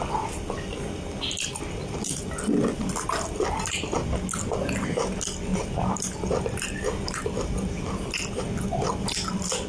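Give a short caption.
A person chewing and smacking a mouthful of rice and prawn curry eaten by hand: a steady run of short, wet mouth clicks and smacks.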